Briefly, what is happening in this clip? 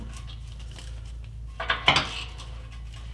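Ratchet and socket working the 15 mm exhaust flange nuts off the back of a diesel particulate filter: irregular metallic clicks and clinks of the ratchet and socket on the nuts and flange.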